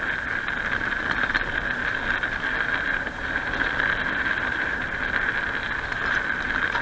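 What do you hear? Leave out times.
Mountain bike rolling along a dirt singletrack: steady tyre and wind rush with a continuous high hum.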